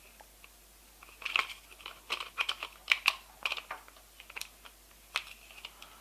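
Hands handling a gel blaster's plastic pistol grip and its hinged motor door on the bottom, giving a quick run of light plastic clicks and crackles, with one more click near the end.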